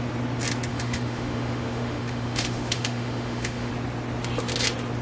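Lemon peel being torn off by hand: short crisp rips and scratches in small clusters, over a steady low hum.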